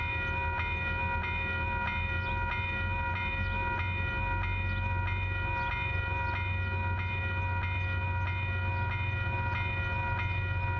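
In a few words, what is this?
crossing bell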